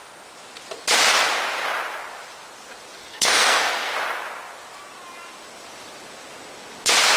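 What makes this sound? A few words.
gunshot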